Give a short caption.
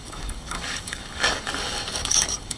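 Light metallic clicks and handling noise as pushrods are worked out from under the rocker arms of a Briggs & Stratton 20 hp Intech V-twin, with a few sharp ticks.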